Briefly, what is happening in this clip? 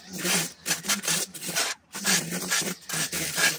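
Shovel blade scraping and chopping into dirt and matted grass along a walkway edge: many quick, harsh strokes in a row.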